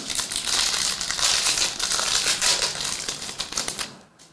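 Foil wrapper of a 2023 Donruss football card pack being torn open and crinkled, a dense crackle that stops about four seconds in.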